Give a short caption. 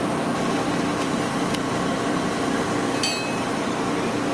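A machine running steadily: a constant drone with several held tones.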